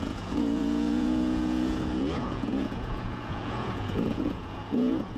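Husqvarna TE300 fuel-injected two-stroke dirt bike engine under riding throttle. It holds a steady pitch for a couple of seconds, then revs up and down in quick sweeps as the throttle is worked.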